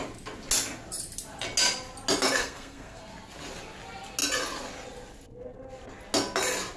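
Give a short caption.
Metal spatula stirring in a stainless steel kadai, with irregular sharp clinks and scrapes of metal on metal as the curry is turned.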